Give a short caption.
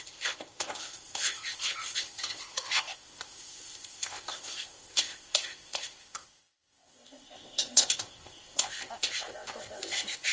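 A spoon scraping and stirring a thick gram-flour and coconut paste as it fries in oil in a metal pot, in quick irregular strokes over a steady sizzle. The paste is being stirred constantly so that the gram flour does not stick to the bottom.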